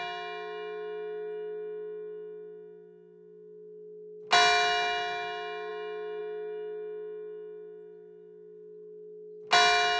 Rte de l'Église Saint-Martin, Montabard, France - Montabard - Église St-Martin
Montabard (Orne)
Église St-Martin
Le Glas
France métropolitaine, France, 22 September